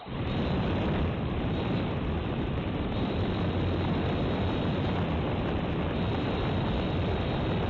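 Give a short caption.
Engine and propeller of an RC Sukhoi Su-26 aerobatic model, heard from on board, running as the plane comes in and lands. The noise fades gradually.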